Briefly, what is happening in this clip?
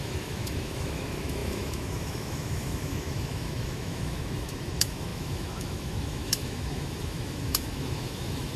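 Feathered shuttlecock being kicked back and forth in a đá cầu rally.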